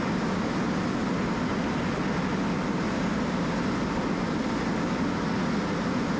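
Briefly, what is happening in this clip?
Fire ladder truck's diesel engine running steadily, a low rumble with a steady hum.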